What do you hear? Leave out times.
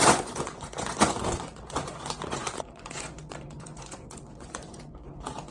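Crinkling of a clear plastic snack bag being handled by hand.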